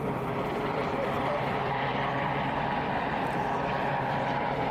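Royal Navy Sea King search-and-rescue helicopter in flight: steady rotor and turbine noise that grows louder about a second in.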